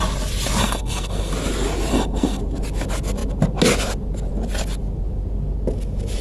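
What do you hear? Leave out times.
Empty corrugated cardboard box being handled and folded by hand, its flaps and sides scraping and rustling irregularly.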